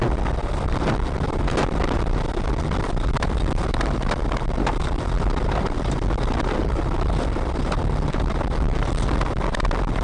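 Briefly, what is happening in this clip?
Autocross car's engine running hard during a lap of a rough dirt track, heard loud and steady from inside the car. Frequent short knocks and rattles run through it as the car crosses the ruts.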